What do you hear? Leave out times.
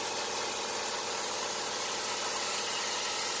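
Everlast PowerPlasma 60 plasma cutter's arc hissing steadily through a CNC machine torch as it cuts a metal sheet.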